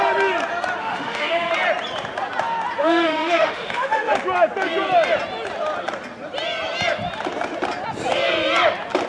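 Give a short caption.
Footballers' voices shouting and calling to each other on the pitch.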